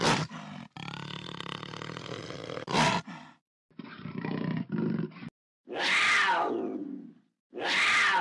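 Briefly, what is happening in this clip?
Spliced big-cat calls, presented as a jaguar: rough growls.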